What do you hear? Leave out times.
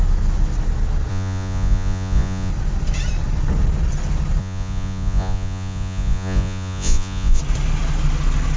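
Low, steady rumble of a Ford car's engine and road noise heard from inside the cabin as it edges forward in a queue of vehicles.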